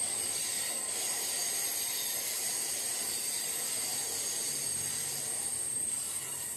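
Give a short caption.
Train of E26-series Cassiopeia sleeper coaches running past on the rails.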